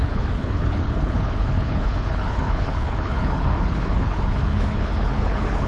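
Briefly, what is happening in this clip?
A car being driven: a steady rumble of road and tyre noise, with a faint hum that comes and goes.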